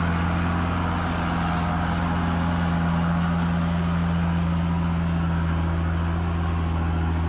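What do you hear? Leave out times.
Diesel dump truck engine running at a steady pitch as the truck drives slowly past.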